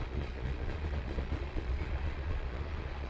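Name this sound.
freight train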